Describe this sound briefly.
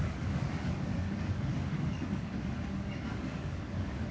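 Freight train of autorack cars rolling across a steel deck bridge: a steady, low rumble of wheels on rail.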